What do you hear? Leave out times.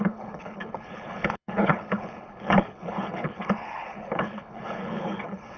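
Sewer inspection camera's push cable being pulled back and wound onto its reel: a steady mechanical rattle with irregular sharp clicks and knocks throughout.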